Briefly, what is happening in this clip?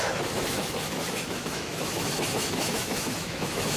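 An EF66 DC electric locomotive and a long freight train of flatcars loaded with rails pass through: a steady rumble with wheels clattering over the rail joints.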